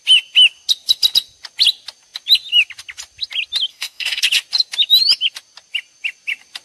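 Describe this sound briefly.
Lesser green leafbirds (cucak ijo mini) calling back and forth in rapid, varied chirps and short whistled glides, two birds answering each other as if fighting; a lure call for trapping.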